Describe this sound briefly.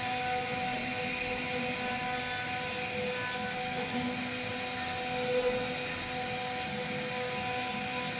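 CNC router spindle running steadily at speed, its bit cutting into a wooden door panel. It gives a high, even whine made of several steady tones over a rushing noise.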